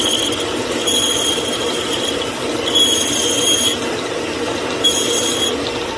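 Metal lathe boring the end of a Hino FM truck gearbox main shaft: the machine runs steadily while the cutting tool squeals against the steel in four high-pitched bursts of about a second each. The sound cuts off suddenly near the end.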